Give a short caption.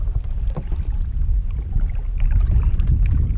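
Wind rumbling on the microphone of a canoe-mounted camera, with scattered light splashes and knocks of canoe paddles in the river water.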